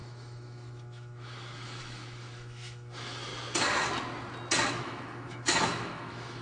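Three short scraping clunks about a second apart as a Detroit Diesel Series 60 crankshaft, hanging in a lifting strap, is twisted and worked down into the engine block's main bearing saddles, over a steady low shop hum.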